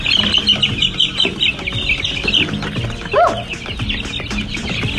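A brooder full of young chickens cheeping continuously in many short, high-pitched chirps, with one louder, lower call about three and a half seconds in.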